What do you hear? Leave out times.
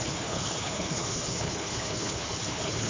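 Water gushing steadily from a tube well's outlet pipe into a pool, with an engine running steadily underneath.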